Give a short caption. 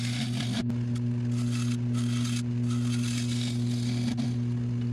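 A bowl gouge cutting a juniper bowl blank spinning on a wood lathe: about six short hissing, scraping passes over a steady electric hum.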